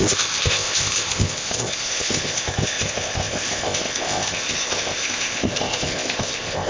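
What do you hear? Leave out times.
Metal fabrication workshop noise.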